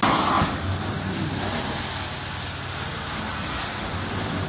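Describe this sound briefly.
Hot water extraction carpet-cleaning wand being pulled across carpet: a steady rush of vacuum suction over the hum of the extraction machine.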